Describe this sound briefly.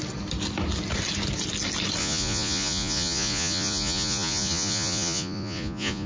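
Hands kneading and pressing a dense wet chalk-and-clay paste into cookie shapes.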